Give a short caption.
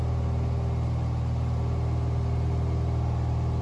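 Cessna light aircraft's single piston engine and propeller droning steadily in cruise, heard from inside the cockpit.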